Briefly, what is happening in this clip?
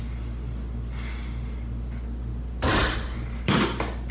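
A ball bouncing and striking hard surfaces indoors: about eight sharp knocks at uneven spacing, some in quick pairs.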